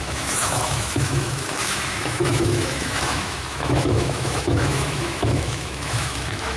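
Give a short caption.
A wooden spatula stirring and scraping thick chicken masala around a heavy black cooking pot in repeated strokes, with the mixture sizzling in oil as it fries dry.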